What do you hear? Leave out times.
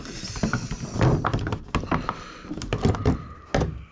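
Toy packaging being handled.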